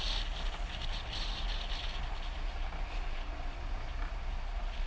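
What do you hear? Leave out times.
Wind buffeting the microphone over steady road and tyre rumble from a follow car coasting downhill behind a skateboarder.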